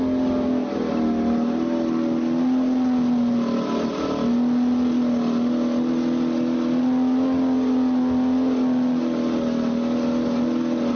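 1958 Mercury Mark 78 six-cylinder two-stroke outboard running steadily in a water test barrel on its first test run after restoration. Its speed sags briefly about three to four seconds in, then holds steady again.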